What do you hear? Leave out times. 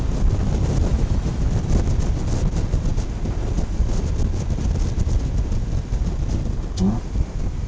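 Steady wind rush and road noise from a camera mounted low on a vehicle at speed.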